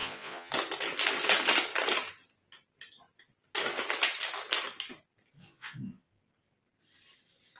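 Crunchy pork scratchings crackling and crunching: a dense crackly burst of about three seconds, then a shorter burst just after three seconds in, as a scratching is put in the mouth and bitten.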